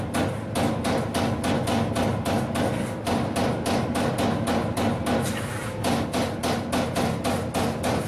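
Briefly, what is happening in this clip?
CNC turret punch press punching holes in sheet metal.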